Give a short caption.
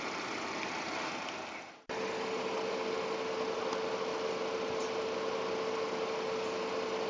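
2016 Cadillac SRX's V6 engine idling with the air conditioning on full and the electric condenser fan running, while the AC system is topped up with R134a refrigerant because it is running low.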